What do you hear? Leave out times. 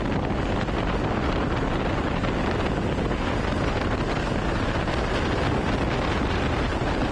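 Steady wind rush buffeting the action-camera microphone on a moving Honda CB500X motorcycle, with the bike's parallel-twin engine running underneath.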